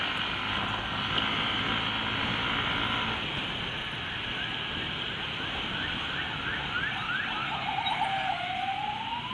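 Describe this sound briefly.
Yamaha NMAX scooter's single-cylinder engine running under steady wind and road noise while riding in traffic.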